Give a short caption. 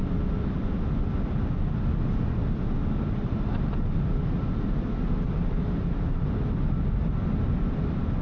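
Steady low machinery rumble on a ferry's enclosed car deck, the ship's engines and ventilation, with a faint thin steady tone running through it.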